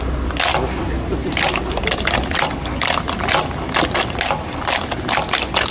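A group of children clapping and shouting in unison, with quick sharp claps that come faster and thicker in the second half.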